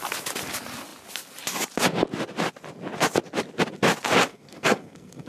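A dog scrambling through wet fallen leaves close to the microphone: a quick, irregular run of rustles and scrapes, with sharper bumps in the middle.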